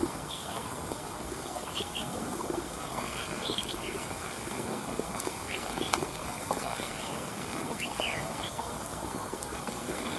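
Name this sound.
bulbul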